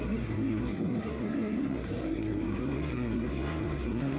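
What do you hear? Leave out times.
Enduro dirt bike engine heard from on board the bike, revving up and down continually as it is ridden over rough off-road ground.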